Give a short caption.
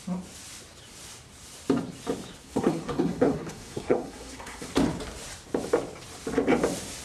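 Irregular knocks and clatter for most of the stretch.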